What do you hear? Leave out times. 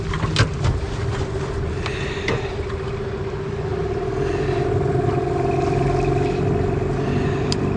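Small boat's motor running steadily with a constant hum as the boat moves across the river, with a few brief clicks and knocks.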